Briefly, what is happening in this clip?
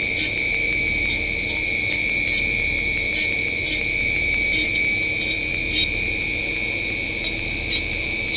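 Handheld rotary tool running at speed with a steady high whine that creeps slightly up in pitch, its small bit carving XPS foam.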